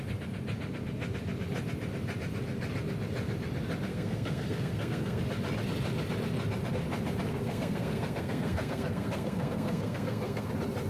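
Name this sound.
steam train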